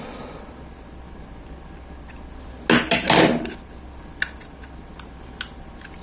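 Clicks and taps from handling a small plastic door/window sensor: two sharp, louder clicks about three seconds in, then a few faint ticks.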